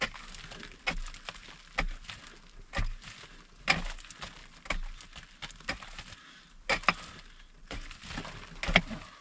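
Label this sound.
pickaxe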